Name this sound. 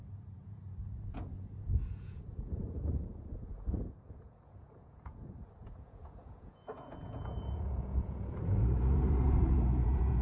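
Bobcat engine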